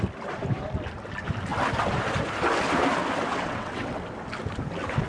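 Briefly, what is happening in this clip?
Wind buffeting the microphone in gusts, with scattered knocks, over the running motor of a small patrol boat crossing the harbour.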